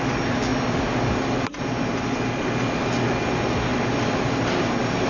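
Steady hum and whoosh of refrigerated display-case fans and building ventilation, with a brief dropout in the sound about one and a half seconds in.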